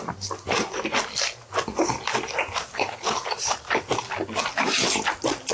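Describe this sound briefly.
Close-miked wet chewing and lip-smacking of mouthfuls of rice, with a wooden spoon clicking and scraping against brass bowls.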